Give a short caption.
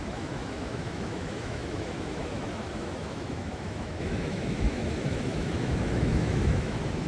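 Gulf surf breaking and washing up a sand beach, a steady rush of waves rising and falling.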